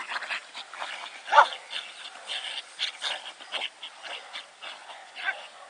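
Small dog yipping and barking in a rapid run of short calls while chasing a rugby ball, with one louder yip about one and a half seconds in.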